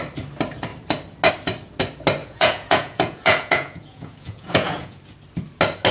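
Pestle pounding in a clay mortar: sharp knocks, roughly three a second, with a brief pause in the second half before the strokes pick up again.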